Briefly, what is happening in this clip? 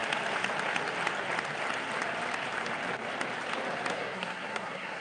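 Crowd of spectators applauding, many hands clapping together, slowly dying away.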